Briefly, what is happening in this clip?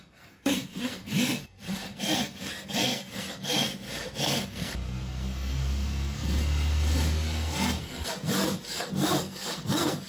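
Thin-bladed wooden frame saw cutting a curve through a thick wooden board, rasping in quick, even up-and-down strokes.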